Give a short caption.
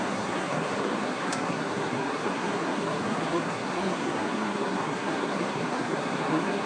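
Steady rushing noise of air and airflow inside an airliner cockpit in cruise flight.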